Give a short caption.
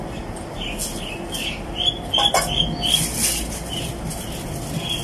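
Small birds chirping in a quick run of short, high chirps, while a person chews food close to the microphone.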